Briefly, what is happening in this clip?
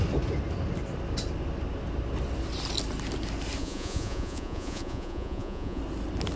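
Isuzu Erga Mio city bus's diesel engine running under way, heard from inside the passenger cabin, with a steady whine while the bus pulls.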